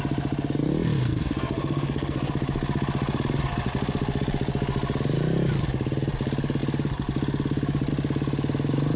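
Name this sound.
dirt bike engine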